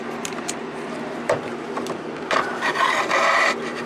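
A few light clicks, then just over a second of scraping and rubbing, from a hook and hard parts being worked inside a car's dashboard. A short rub follows near the end.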